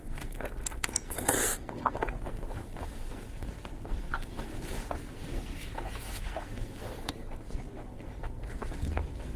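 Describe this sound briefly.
Close-up eating sounds: wet lip smacks, sucking and chewing on cooked prawn.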